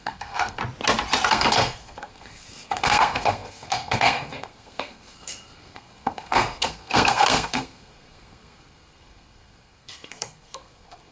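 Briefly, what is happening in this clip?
Plastic back panel of an Acer Aspire C24 all-in-one PC being fitted back onto the chassis and pressed into place by hand: clusters of clicks, knocks and scraping.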